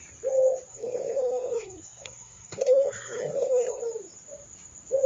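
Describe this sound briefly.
Dove cooing.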